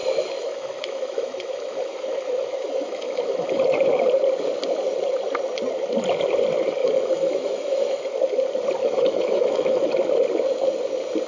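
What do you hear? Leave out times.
Water heard from a camera underwater.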